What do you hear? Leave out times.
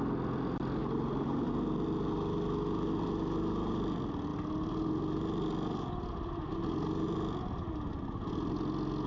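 Go-kart engine running as the kart is driven, its note rising and falling with the throttle.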